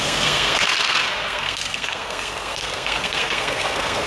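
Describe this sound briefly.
Ice skates scraping and gliding over rink ice, with a few sharp clacks of hockey sticks hitting the puck and ice, in an echoing indoor arena.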